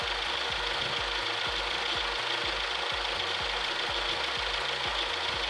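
Mitsubishi Adventure engine idling steadily with the radiator cap off. It is running to burp air out of the freshly refilled cooling system while the thermostat opens and the radiator takes in more coolant.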